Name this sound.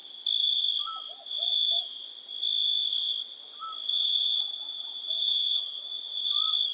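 cricket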